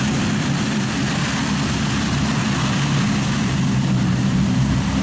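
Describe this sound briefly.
The four Allison T56 turboprop engines of a Lockheed C-130H Hercules running steadily on the ground. They make a constant propeller drone with a low hum of several steady tones underneath.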